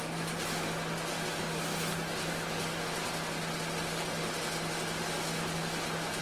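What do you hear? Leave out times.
Steady mechanical hum with one constant low tone.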